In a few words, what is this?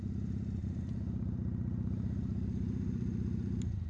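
motorcycle engine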